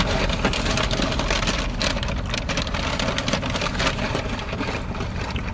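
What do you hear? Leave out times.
Car cabin with a steady low engine rumble while paper food bags and wrappers rustle and crinkle in short bursts.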